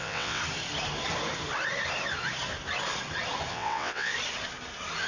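Electric RC off-road buggies racing on a dirt track: their motors whine, rising and falling in pitch with the throttle, and there is a sharp knock about three and a half seconds in.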